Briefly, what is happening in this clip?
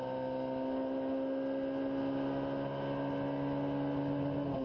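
Ford Fiesta R2 rally car's four-cylinder engine under hard use, heard from inside the cabin.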